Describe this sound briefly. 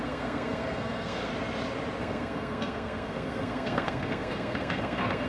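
Diesel engines of a Sumitomo SH210 hydraulic excavator and a tipper dump truck running steadily.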